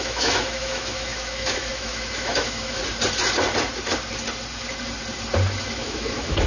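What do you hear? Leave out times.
Floured beef chunks sizzling in a stainless skillet on an electric stove.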